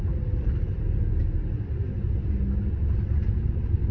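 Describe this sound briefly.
City bus driving in traffic: steady engine and road rumble, with a low hum that comes and goes several times.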